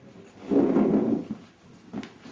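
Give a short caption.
Scattered knocks and clatter with rustling as people move about a small room.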